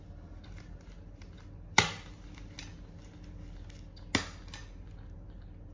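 Two sharp clicks, about two and a half seconds apart, over faint, irregular soft ticking.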